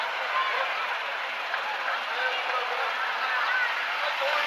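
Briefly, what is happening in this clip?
A siren wailing.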